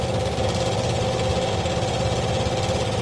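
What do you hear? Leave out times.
A steady mechanical hum made of several fixed tones, with a faint low pulsing, that does not change at all.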